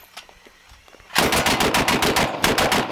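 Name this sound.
gunfire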